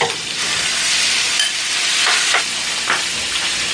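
Seasoned ground meat frying in a square copper-coloured frying pan, a steady sizzle, with several sharp scrapes and taps of a spatula against the pan as the meat is spread out.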